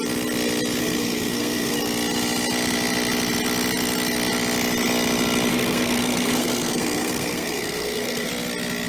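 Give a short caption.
Solo 644 chainsaw's two-stroke engine idling steadily with a metallic rattle ("das Ding klappert"). The rattle is piston slap from a worn piston, which was later measured with about 0.12 mm of clearance in the cylinder.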